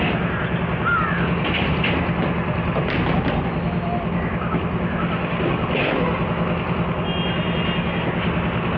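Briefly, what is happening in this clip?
A steady low machine hum, like an engine or motor running, with a few short sharp knocks.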